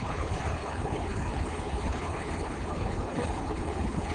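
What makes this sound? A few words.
aircraft engine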